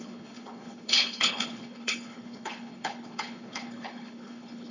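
A spatula knocking and scraping against a frying pan: a quick cluster of loud knocks about a second in, then lighter single taps about every half second. A steady low hum runs underneath.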